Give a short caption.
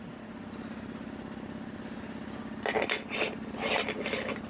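Light clicks and taps of a glass jar against an aluminium moka pot as ground coffee is tapped into its filter basket, over a steady low hum.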